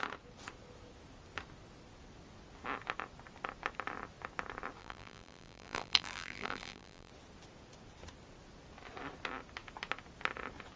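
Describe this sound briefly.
Pages of a glossy photobook being turned by hand.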